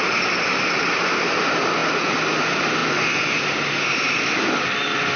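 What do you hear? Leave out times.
Motorcycle riding at speed, picked up by an onboard camera: a steady rush of wind and road noise over the engine's hum, whose pitch climbs in a couple of steps as the bike accelerates.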